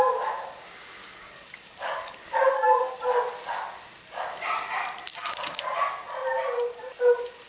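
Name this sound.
animal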